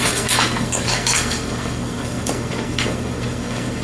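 A cluster of light clicks and clinks of small hard objects being handled, the sharpest right at the start, tapering to a few faint ticks over a steady low hum.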